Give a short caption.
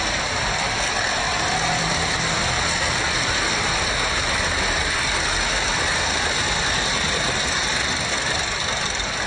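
Vintage Märklin model trains running on metal M-track.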